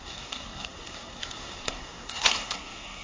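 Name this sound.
paper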